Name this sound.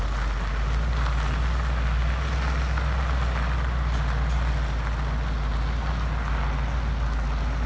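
truck engine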